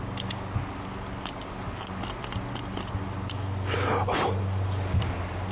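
Small clicks and taps of a die-cast Hot Wheels toy car being handled and turned over in the fingers, over a steady low hum, with a brief louder rustle about four seconds in.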